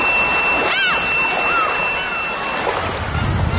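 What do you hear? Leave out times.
A steady high tone with a few short rising-and-falling chirps.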